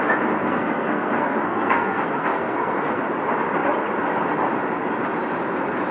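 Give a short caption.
Freight cars (hoppers and tank cars) rolling past: a steady noise of wheels on rail, with a few faint clicks.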